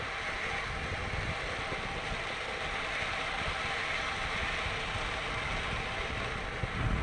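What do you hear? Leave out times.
Steady rush of wind and road noise from a small vehicle rolling fast down an asphalt road, with wheels rumbling on the tarmac and wind buffeting the microphone mounted on the vehicle.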